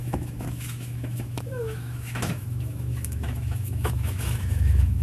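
Screwdriver backing a Phillips screw out of a plastic inner fender liner: scattered small clicks and scrapes over a steady low hum, with a brief falling whine about one and a half seconds in.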